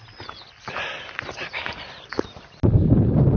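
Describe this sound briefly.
Footsteps crunching on a gravel path, with a couple of faint high chirps.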